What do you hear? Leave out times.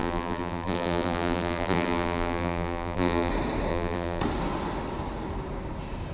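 Tennis balls struck by rackets and bouncing on an indoor court, sharp pops at uneven intervals, over a steady rumbling hall ambience.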